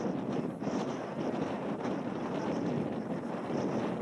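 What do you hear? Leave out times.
Strong wind blowing across the microphone, a steady rushing noise.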